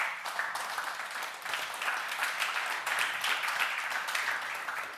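Audience applauding: many hands clapping in a dense, continuous spatter that cuts off abruptly near the end.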